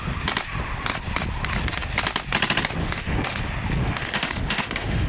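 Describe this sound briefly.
Dense machine-gun and rifle fire from several weapons, bursts and single shots overlapping almost without a break.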